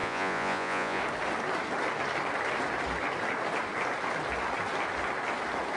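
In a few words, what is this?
applause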